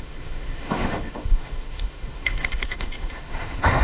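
A quick run of light clicks and taps as a small bass hooked on a fishing line is lifted into the boat and handled. There are short rushes of noise about a second in and again near the end.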